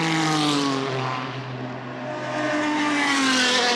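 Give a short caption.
Group C endurance racing prototypes passing in quick succession at speed.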